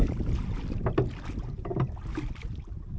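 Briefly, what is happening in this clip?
Wooden oars rowing a wooden rowboat: the blades splash and pull through the water in irregular strokes, with wind rumbling on the microphone.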